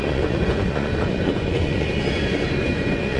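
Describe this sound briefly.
Empty covered hopper cars of a freight train rolling past: a steady rumble of steel wheels on rail, clickety-clack over the rail joints, and a thin high ringing tone from the wheels.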